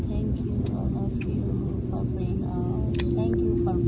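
Steady low rumble of a jet airliner's cabin, with faint passenger voices over it; a steady hum joins about three seconds in.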